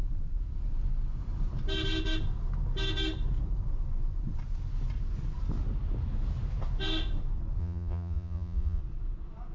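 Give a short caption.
Car horn tooting.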